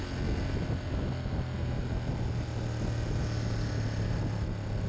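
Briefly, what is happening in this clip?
Ducati Monster 1200's L-twin engine running at a steady cruise, its pitch drifting a little with the throttle, with wind rushing over the microphone.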